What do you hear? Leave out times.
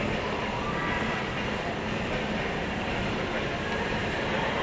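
Steady indistinct chatter of many people, no words clear, over a constant background rush.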